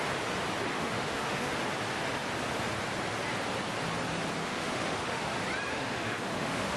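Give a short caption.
Loud, steady rush of water swirling around the walk-through water-vortex tunnel of the Poseidon's Fury attraction.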